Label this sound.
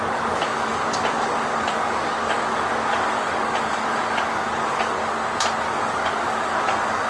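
turn signal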